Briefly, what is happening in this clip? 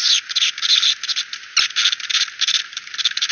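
Cordless drill boring into the steel mounting bracket of a C7 Corvette seat.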